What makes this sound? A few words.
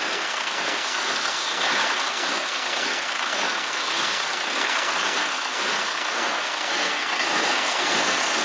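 diesel engine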